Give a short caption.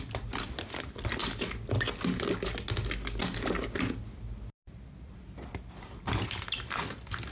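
Hands kneading, squeezing and pulling apart blue slime: dense, irregular sticky crackles, pops and crinkling.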